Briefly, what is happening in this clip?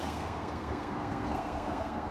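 A truck engine idling close by with a steady low hum, while car traffic passes on the road. A few short sharp clicks sound over it.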